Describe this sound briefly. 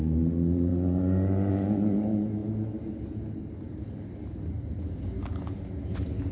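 Road vehicles driving past on a town street, their engine note swelling and fading as they pass.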